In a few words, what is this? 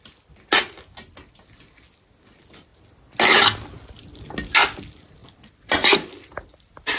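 cutlery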